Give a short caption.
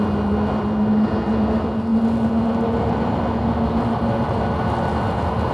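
Motorhome's powered stabilizer jacks extending to level the coach: a steady motor hum with a thin whine, running the whole time the jacks lower onto their pads.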